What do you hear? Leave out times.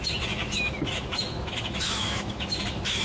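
Small birds chirping and twittering in quick, high, short calls that keep up throughout.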